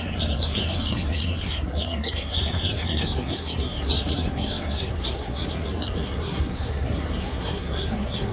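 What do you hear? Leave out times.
Many baby ducklings peeping at once, a dense stream of short high downward chirps over a steady low hum.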